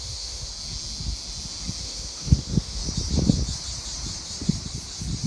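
Cicadas buzzing in a steady high hiss that pulses faintly from about two and a half seconds in, with low thumps and rumbles on the phone's microphone.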